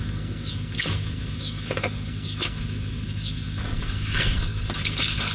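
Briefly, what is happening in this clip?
Knife cutting raw lamb on a wooden table, with a handful of sharp taps of the blade and the pieces set down on a wire grill rack. Small birds chirp now and then over a steady low hum.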